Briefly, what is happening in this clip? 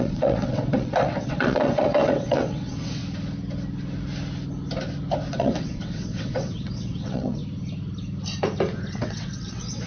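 Intermittent knocks, clicks and scrapes of metal concrete-mould parts being handled and worked by gloved hands, over a low steady hum.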